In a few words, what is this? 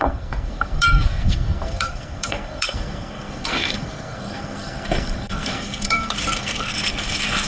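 spoon and bowl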